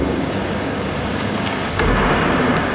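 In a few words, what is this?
locker hatch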